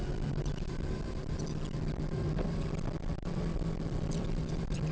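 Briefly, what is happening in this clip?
Car engine running, a loud steady low hum heard inside the cabin.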